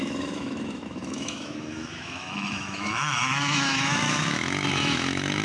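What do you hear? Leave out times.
Dirt bike and snowmobile engines revving and running at speed across ice.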